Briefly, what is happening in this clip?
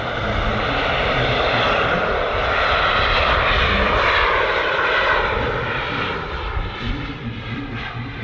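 The four JetsMunt 166 model jet turbines of a large RC Airbus A380 in flight.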